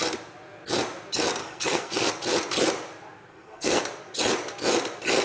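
A ratchet wrench cranking the centre screw of a pulley puller that is drawing the pulley off a car air-conditioning compressor. The ratchet gives short rasping bursts, about two to three a second, with a brief pause about three seconds in.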